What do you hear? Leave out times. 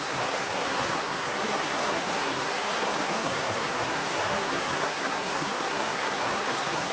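Virgin River rushing over stones in shallow riffles.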